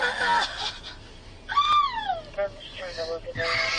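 A woman wailing and moaning without words. About two seconds in comes a cry that swoops up and then falls away, followed by a lower, held moan.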